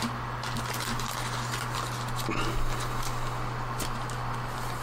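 Baseball cards and a clear plastic card sleeve being handled: soft scattered clicks and crinkles, over a steady low hum.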